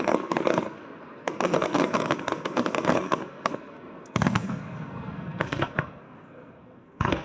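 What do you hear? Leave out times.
Aerial fireworks display: shells bursting in dense barrages of bangs and crackle, broken by short pauses.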